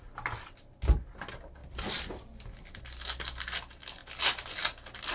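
Foil trading-card packs from a 2013 Panini Crown Royale football box crinkling and being torn open, with the cards slid out of the wrapper. Irregular rustles and crackles come through, with a knock of handling about a second in.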